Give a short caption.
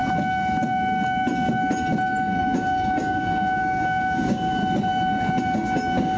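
A railroad crossing warning alarm holds one continuous high tone.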